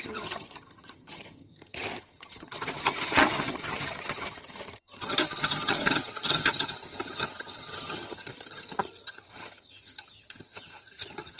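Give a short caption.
Hand-cranked cast-iron corn sheller stripping kernels off dried corn cobs: a dense, irregular clatter of hard kernels rattling and dropping.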